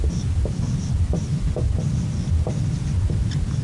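Handwriting on a board: light, irregular scratching strokes and small taps as a value is written out, over a low room rumble.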